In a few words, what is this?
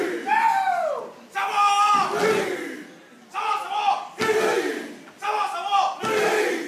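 haka chant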